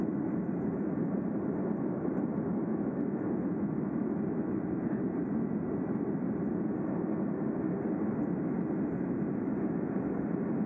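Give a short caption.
Steady jet-engine and airflow noise of an Airbus A330 in the climb after takeoff, heard from inside the cabin.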